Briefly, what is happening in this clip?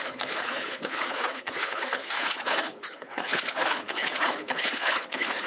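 Recoil starter of a Stihl KM130R 4-Mix engine pulled hard and repeatedly: the rope whirs and the starter rattles as the engine turns over without firing, its spark plug out and grounded against the cylinder for a spark test. A busy run of clicks throughout.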